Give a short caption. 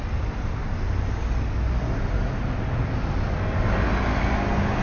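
Steady rumble of busy city street traffic, cars and buses running past.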